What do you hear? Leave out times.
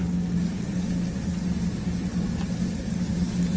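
Food and oil sizzling on a hot flat-top griddle.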